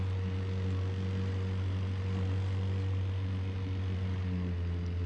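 A 1969 Johnson two-cylinder outboard motor running steadily at half throttle for trolling, firing on only one cylinder. It holds an even, unbroken drone.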